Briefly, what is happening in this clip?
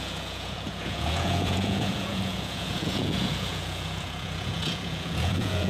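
New Holland B115B backhoe loader's diesel engine running and revving up and down repeatedly as the hydraulics raise and lower the front loader bucket. A few sharp knocks stand out along the way.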